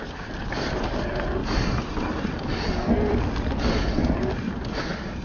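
Mountain bike riding down a dirt trail: its Michelin downhill tyres rolling over dirt and the bike rattling, with a steady rush of wind on the microphone.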